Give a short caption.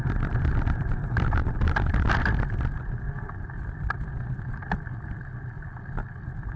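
Rumbling wind noise on a bicycle-mounted camera's microphone during a ride on wet pavement, with tyre hiss and scattered knocks from bumps in the road.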